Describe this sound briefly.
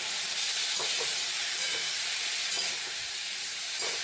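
Pumpkin pieces frying in hot oil in a metal kadai, a steady sizzle.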